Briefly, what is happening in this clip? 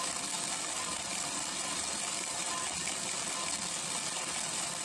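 A 600 g batch of green coffee beans tumbling in the rotating steel drum of a 3 kg Mill City coffee roaster. It makes a continuous dense rattle of beans sliding and clattering against the drum and the door, over the steady run of the roaster's machinery.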